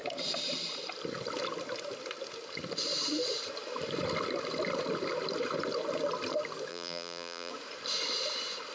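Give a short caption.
Scuba diver breathing through a regulator underwater.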